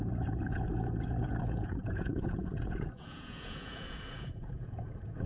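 Scuba diver breathing through a regulator underwater: a long bubbling rumble of exhaled air, then a hiss of inhalation about three seconds in, and a fresh burst of exhaled bubbles near the end.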